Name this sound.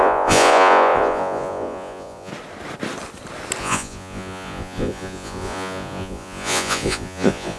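gunshot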